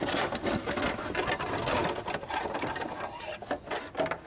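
Plastic fan shroud and viscous cooling fan being worked up out of the engine bay by hand, giving a run of quick plastic clicks, knocks and scraping against the radiator and surrounding parts.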